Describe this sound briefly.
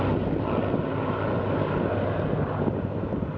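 Two four-engined Avro Lancaster bombers and two Spitfires flying past in formation, the even drone of their Rolls-Royce Merlin piston engines with several engine tones beating together.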